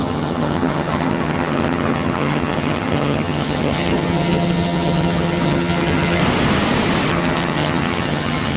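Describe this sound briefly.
Ocean surf breaking and washing up a beach: a continuous rush of water that swells and eases.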